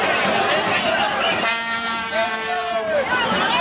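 A vehicle horn sounds one steady note for about a second and a half near the middle, over crowd chatter and shouting in the street.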